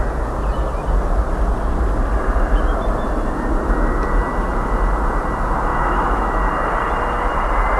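Boeing 777 on short final approach, its twin turbofan engines running at approach power: a steady rumbling jet noise with a thin high fan whine, growing a little louder near the end as the airliner closes in.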